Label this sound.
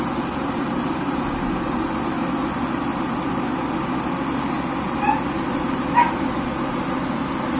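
animal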